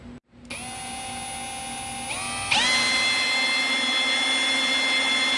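Cordless drill spinning a hole saw into the plastic door trim panel: the motor whine starts under a second in, steps up twice in speed and loudness, then runs steady at full speed.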